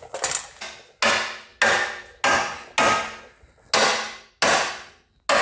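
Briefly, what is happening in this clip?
Reciprocating saw with a metal-cutting blade cutting through the steel bumper horn bracket and its weld.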